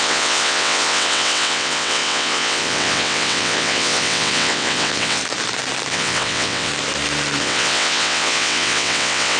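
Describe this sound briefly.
Heavy rain falling on a wet city street, a dense steady hiss.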